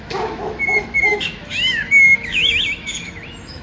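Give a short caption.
Male common blackbird singing.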